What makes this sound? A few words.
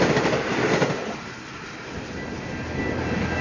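diesel train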